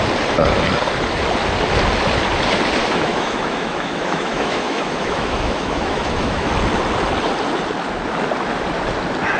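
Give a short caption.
Fast, shallow river water rushing over rocks in a riffle, a steady rush of whitewater.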